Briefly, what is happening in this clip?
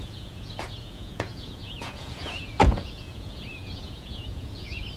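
Birds chirping with a few sharp clicks.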